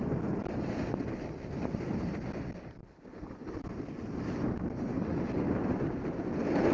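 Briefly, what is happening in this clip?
Snowboard sliding and carving over hard, groomed snow, a steady scraping rush mixed with wind buffeting the microphone.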